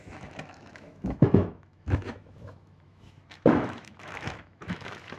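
Cardboard box and packing material being opened and handled: irregular thunks with rustling and crinkling, the loudest cluster about four seconds in.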